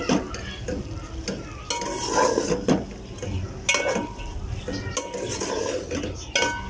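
Metal spoon stirring minced beef and potato pieces in an aluminium cooking pot, scraping and knocking against the pot's sides in repeated strokes, several of them giving a short metallic ring.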